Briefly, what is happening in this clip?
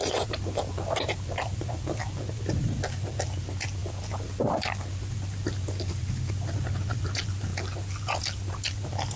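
A person chewing and biting fried tilapia close to the microphone: irregular crisp crunches and wet mouth clicks, over a steady low hum.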